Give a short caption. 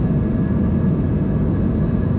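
Cabin noise inside an Embraer ERJ-145 in flight, flaps extended: a steady rumble of airflow and its rear-mounted Rolls-Royce AE 3007 turbofans.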